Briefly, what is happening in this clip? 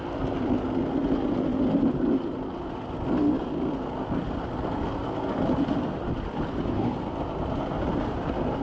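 Off-road vehicle engine running on a trail, its note rising and falling again and again as the throttle is worked, over steady rumble and rattle from the rough ground.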